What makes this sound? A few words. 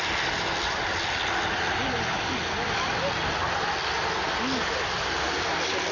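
combine harvester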